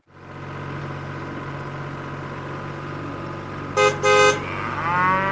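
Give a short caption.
Tractor engine running steadily with a low hum.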